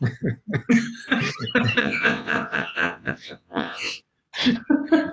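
A woman laughing in quick, short bursts over a video call, mixed with some unclear talk; the voice breaks off briefly a little past four seconds in.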